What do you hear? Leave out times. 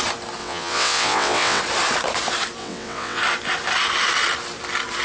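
Scissors cutting through self-adhesive vinyl sheet on its paper backing. The sheet rustles and crinkles as it is handled, with several sharp clicks and snaps. A faint steady hum runs underneath.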